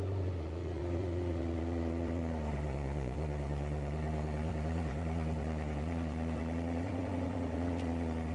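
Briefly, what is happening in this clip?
BMW E92 M3's S65 V8 idling through its stock exhaust just after a cold start.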